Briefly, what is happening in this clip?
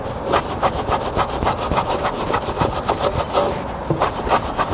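Foam-covered alloy wheel scrubbed by hand with a soft wash mitt: steady, repeated wet rubbing strokes across the spokes.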